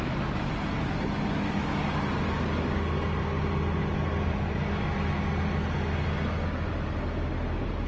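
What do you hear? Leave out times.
CLAAS Axion 930 tractor's six-cylinder diesel engine running steadily.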